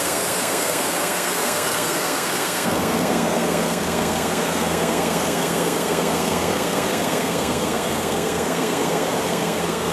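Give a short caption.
Diesel engines of asphalt paving machines running steadily.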